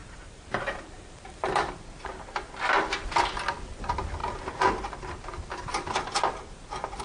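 A micro ATX motherboard being set into a metal PC case by hand: a scattering of irregular light clicks and knocks as the board and fingers bump against the case, the sharpest about one and a half, two and a half and four and a half seconds in.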